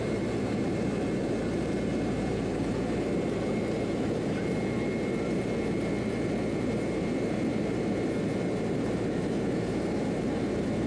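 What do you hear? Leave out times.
Boeing 767-300ER jet engines at climb-out power, heard from the cabin beside the wing: a steady, even rushing roar with a thin, constant high whine above it.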